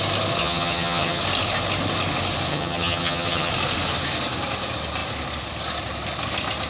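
Belarus 510 diesel tractor engines running hard under load as the two tractors pull against each other in a tug-of-war. Near the end the engine sound breaks into a fast, even pulsing.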